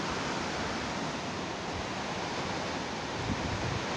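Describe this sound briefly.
Heavy rain pouring down onto corrugated metal roofs: a dense, steady hiss.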